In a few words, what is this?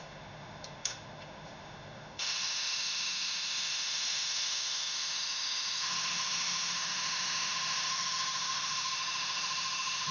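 belt grinder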